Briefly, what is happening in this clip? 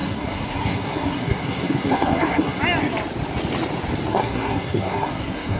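Steady rushing roar of a fast, churning mountain river in full flow, with a few sharp clacks of stones being knocked together as rocks are moved at the water's edge.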